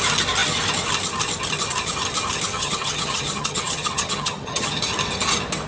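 Wire whisk stirring flour-thickened gravy in a saucepan as it is brought to a boil, a continuous rapid scraping and clicking of the tines against the pot.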